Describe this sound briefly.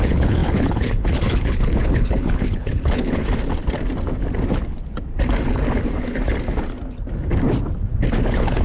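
A mountain bike ridden fast down a rough dirt trail: tyres rattling over rocks and roots, with the chain and frame clattering over a constant low rumble. The noise drops off briefly a few times.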